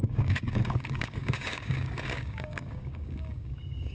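Fountain 38 offshore powerboat at speed: a heavy low rumble under a loud rush of wind and spray, with repeated sharp knocks and slams as the hull pounds through a large wake and rolls violently. The rush and knocks ease off about two and a half seconds in.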